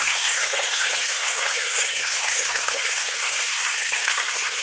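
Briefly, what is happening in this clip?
Water cascading over mountain stones in a steady, even rush.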